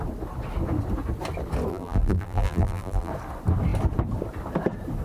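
Low, gusty rumble of wind buffeting the microphone, with a scatter of short knocks and thuds from handling gear and fish on a boat deck.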